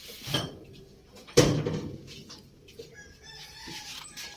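A loud thump about one and a half seconds in, then a rooster crowing faintly in the background near the end.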